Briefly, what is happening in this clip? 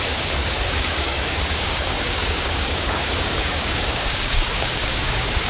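Steady, heavy hiss of a boosted field recording with a low rumble underneath.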